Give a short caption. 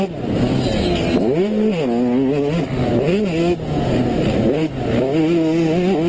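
Yamaha YZ 125's 125 cc two-stroke single-cylinder engine at racing revs, close up, its pitch climbing and dropping back again and again as the bike is throttled hard and shifted around the track.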